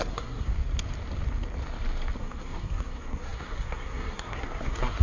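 Wind rumbling on a bike-mounted camera's microphone as a mountain bike rolls down a loose gravel track, with tyres crunching over stones and scattered sharp clicks and rattles from stones and the bike.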